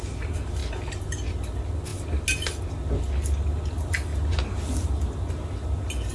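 Metal fork clinking and scraping on a plate during a meal: a few scattered light clicks over a steady low hum.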